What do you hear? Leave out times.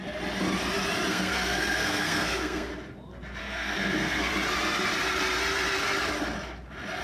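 Small electric drive motor of a vintage wired-remote-control butler server toy whirring as it rolls across a laminate floor.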